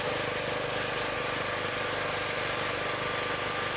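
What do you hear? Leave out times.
12 hp gasoline generator engine running steadily on a Pantone-style GEET vapor carburetor, a constant loud drone with a steady hum that does not change in speed.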